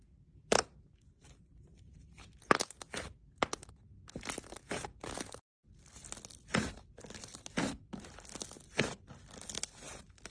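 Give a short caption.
Thick slime being poked, squeezed, folded and stretched by hand, giving crisp crackling pops as air pockets burst.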